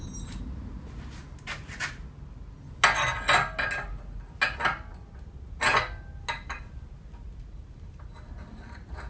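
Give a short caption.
Chrome bicycle headset parts clinking and clicking against the head tube as they are fitted by hand: scattered metal clinks in clusters.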